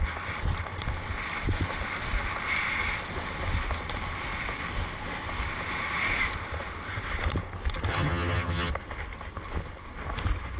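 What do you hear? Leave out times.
Snowboard sliding through powder snow: a continuous swishing hiss that swells and fades with the turns, broken by occasional sharp knocks.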